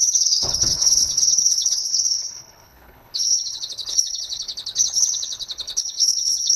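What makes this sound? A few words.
songbird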